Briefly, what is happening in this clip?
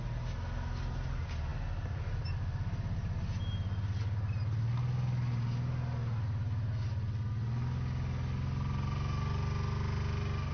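Engine of a Kawasaki four-seat side-by-side working at low speed as it crawls up rock ledges, its pitch rising and falling several times with the throttle.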